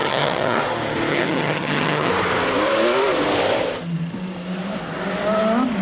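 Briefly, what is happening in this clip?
Rally car engines at full throttle. The pitch climbs and drops back again and again as the cars change gear, running several cars one after another.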